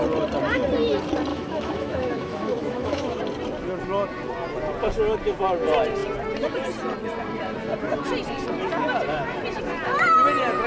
Stare Miasto, Warszawa, Pologne - Fontanna warszawskiej Syrenki
Fontanna warszawskiej Syrenki w Rynek Starego Miasta